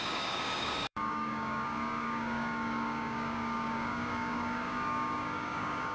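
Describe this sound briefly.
Jet engine running steadily: an even rush with a high, steady whine.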